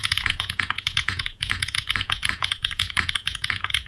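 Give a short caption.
Continuous typing on a TGR GSK x Mechlovin 910 mechanical keyboard with factory-lubed HMX Jammy linear switches in an O-ring-mounted aluminum plate, under GMK keycaps.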